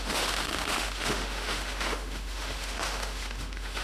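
Plastic courier bag crinkling and rustling as a parcel is handled and opened, a continuous run of small crackles.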